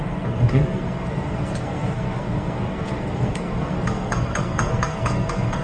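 Steady low hum of a ship's machinery, with a quick run of light clicks, about five a second, in the last two seconds.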